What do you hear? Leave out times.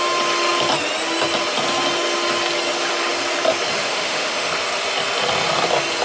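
Electric hand mixer switching on and running steadily, beating raw eggs in a bowl.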